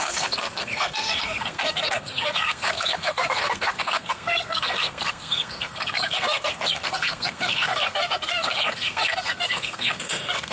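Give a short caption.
A flock of hens clucking continuously, many short overlapping clucks, as they crowd together feeding.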